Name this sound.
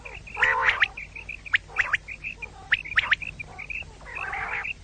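quail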